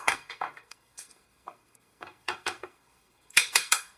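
Hard clicks and clacks of a mirror and plastic makeup cases being handled and set down, scattered through, with a quick run of three louder clacks about three and a half seconds in.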